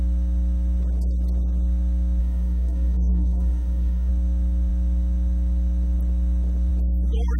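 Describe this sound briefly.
Steady low electrical mains hum, with a fainter buzz of its overtones.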